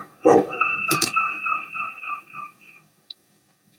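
A knock, then a ringing tone that wavers and fades out over about two seconds, with a sharp click about a second in.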